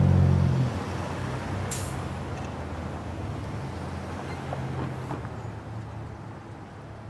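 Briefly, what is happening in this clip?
City street traffic.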